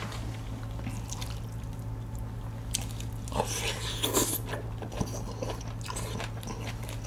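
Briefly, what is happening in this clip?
Close-up eating: biting into and chewing crispy fried dumplings in sweet-and-sour sauce, with crunching and wet chewing in short irregular bursts over a steady low hum.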